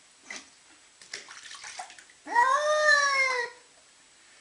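A cat yowling: one long meow that rises and then falls in pitch, about two and a half seconds in. Before it, faint splashing and small knocks of water in a bath.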